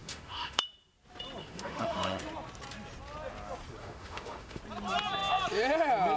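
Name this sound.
bat and crowd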